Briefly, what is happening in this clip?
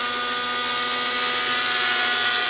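Align Trex 600 radio-controlled nitro helicopter in forward flight, its OS 55 glow engine and rotors running with a steady high whine.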